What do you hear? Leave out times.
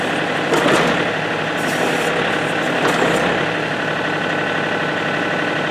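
John Deere compact tractor's diesel engine running steadily while the backhoe's hydraulic levers are worked, with several short swells of louder sound as the backhoe moves.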